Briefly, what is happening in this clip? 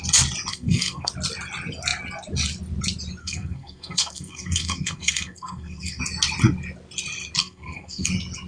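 Close-up chewing of rice and dried fish (tuyo) eaten by hand: wet mouth clicks and small crunches coming irregularly, with a few louder smacks.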